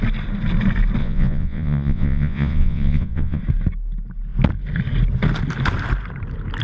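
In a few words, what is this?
wind and water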